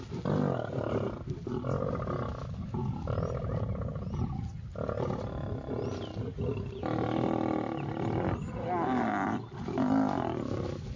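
Lions growling and snarling over a kill in a run of short, harsh calls one after another: the males driving the lionesses off the carcass to reclaim their food.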